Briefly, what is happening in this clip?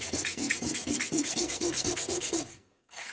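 A small metal coin rubbed rapidly back and forth on sandpaper by hand.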